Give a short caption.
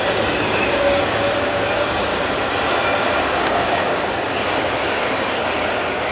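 Freight train of autorack cars rolling away on the rails: a steady rumble and rush of wheels on track that slowly fades as the rear of the train recedes.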